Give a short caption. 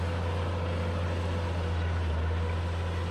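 Farm tractor's diesel engine running steadily under load, a loud, constant low drone.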